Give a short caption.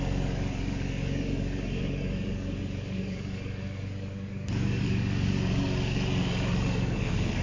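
Petrol walk-behind rotary lawn mower engine running steadily while mowing grass, its loudness stepping up and down abruptly a few times.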